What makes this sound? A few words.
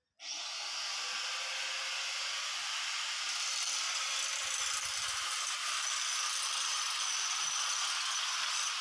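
metalworking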